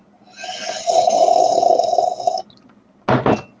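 A person slurping hot coffee from a cup: one drawn-in sip of about two seconds, air pulled in with the liquid. A few short clicks follow near the end.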